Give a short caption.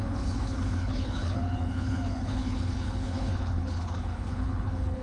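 Kobelco SK250 LC excavator's diesel engine and hydraulics running steadily under load while digging, heard from inside the cab, with a steady whine over the engine and a few sharp knocks from the bucket and boom.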